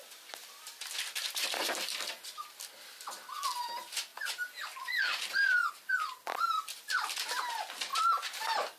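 English springer spaniel puppies whining and whimpering in many short, high, sliding cries, one after another, as they cry for their mother to come to them. Scattered clicks and a brief scuffle about a second in.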